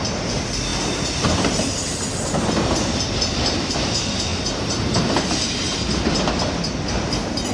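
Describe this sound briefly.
Autorack freight cars rolling past close by: a steady loud rumble of steel wheels on rail, with repeated clacks as the wheels cross rail joints.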